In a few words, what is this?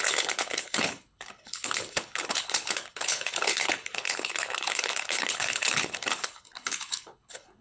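plastic bag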